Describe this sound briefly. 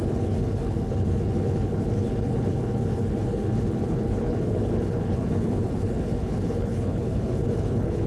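Steady low rumble of a car driving, heard from inside the cabin.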